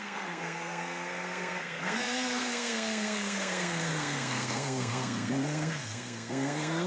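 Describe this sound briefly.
Peugeot 205 rally car's four-cylinder engine revving hard through a cone slalom. Its pitch falls sharply under braking and climbs again under acceleration several times.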